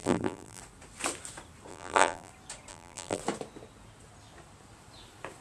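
Scattered knocks and clunks of a go-kart front wheel being slid off its axle spindle and set down on a concrete floor, then the new wheel being picked up; the loudest knock comes a little over one and a half seconds in.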